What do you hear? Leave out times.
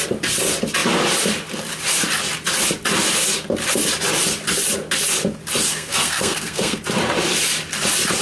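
Gloved hand stirring a bucket of wet instant rice mixed with ketchup, sugar and salt.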